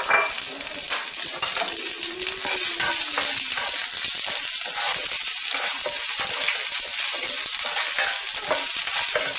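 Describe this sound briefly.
Chopped garlic frying in hot vegetable oil in a pan: a steady, loud sizzle with fine crackling, as it is stirred with a wooden spatula.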